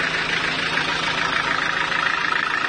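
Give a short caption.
The stationary engine driving a homemade band sawmill runs steadily with a whine.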